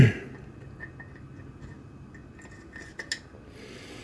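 Small brass parts of a model steam engine clinking lightly as the piston and cylinder are handled and fitted onto the frame. A brief louder rustle comes right at the start, then a few scattered light clicks, and a soft rubbing sound near the end.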